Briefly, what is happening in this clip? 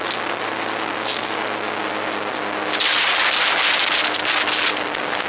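Sport motorcycle engine running at highway speed under a steady rush of wind on the microphone.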